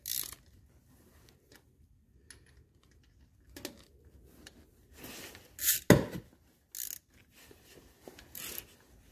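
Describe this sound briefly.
Hand socket ratchet on an extension tightening the oil filter adapter housing bolts: short bursts of ratchet clicking, stroke after stroke.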